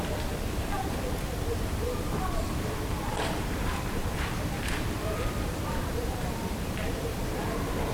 Agion Pateron, Corfu, Greece - Agion Pateron Square - Πλατεία Αγίων Πατέρων
People talking in the background.